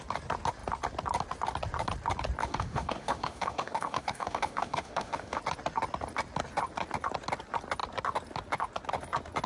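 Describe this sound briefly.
Horse's hooves clip-clopping on an asphalt road at a brisk, even gait.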